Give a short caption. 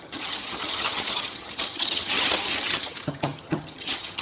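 Clear plastic wrapping crinkling as it is handled and pulled off a small aluminum briefcase.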